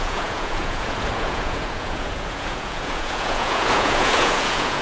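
Ocean surf washing against jetty rocks, a continuous rushing wash that swells loudest about four seconds in as a wave surges through.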